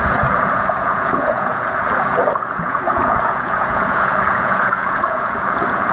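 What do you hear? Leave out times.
Muffled underwater rush and gurgle of swimmers' strokes and kicks, heard with the microphone under the pool's surface.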